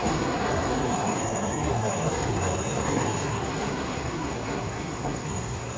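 Two-car JR Shikoku diesel railcar pulling away from a station platform, its engine humming and wheels running on the rails. A thin high squeal from the wheels rises about a second in and lasts a couple of seconds. The sound fades as the train draws away near the end.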